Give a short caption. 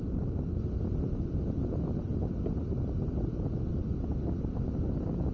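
Wind buffeting the camera's microphone on a sailing catamaran: a steady low rumble with irregular gusts.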